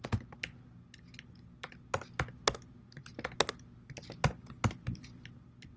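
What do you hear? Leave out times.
Keystrokes on a computer keyboard while code is entered, coming in irregular short runs with brief pauses. A faint steady low hum runs underneath.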